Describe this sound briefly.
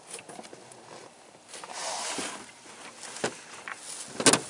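Water splashing and slapping around a small boat close to the microphone.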